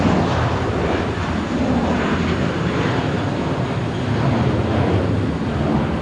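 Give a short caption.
Jet airliner engines at takeoff thrust.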